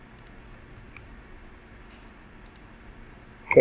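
A few faint computer mouse clicks over quiet room tone: one about half a second in and a close pair near three seconds.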